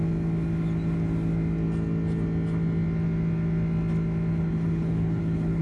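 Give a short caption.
Boeing 767 cabin noise while climbing after takeoff: the wing-mounted turbofan engine's steady drone with a strong low hum over a constant rush of air.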